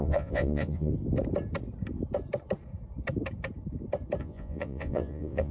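A cleaver chopping on a round wooden cutting board while slicing vegetables, each stroke a sharp knock. The knocks come about five a second at first, then in quick runs of three or four with short pauses between.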